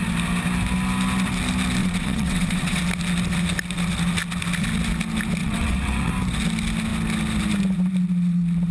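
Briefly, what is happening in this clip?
Subaru BRZ's flat-four engine under hard autocross driving, its pitch climbing and dropping over and over as the driver goes on and off the throttle. A dense rumble of wind and wet road noise lies under it.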